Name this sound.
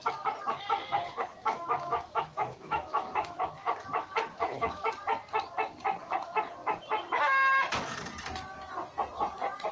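chicken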